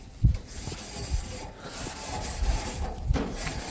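Grill brush scrubbing back and forth over the hot grates of a preheating Weber Summit S670 gas grill, in uneven scraping strokes, with one low thump about half a second in.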